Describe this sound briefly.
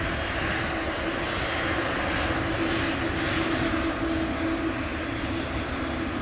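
Boeing 777F's twin GE90-115B turbofan engines running at taxi power as the freighter rolls by.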